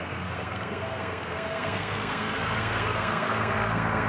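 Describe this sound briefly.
Vehicles driving past on a snow-covered street.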